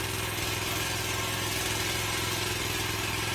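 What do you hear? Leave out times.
Small engine of a walk-behind mini tiller running steadily under load as it churns soil.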